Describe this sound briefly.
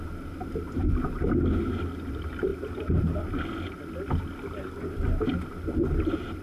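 Water slapping against the hull of a drifting small boat, with irregular low knocks and thuds as it rocks, over wind on the microphone.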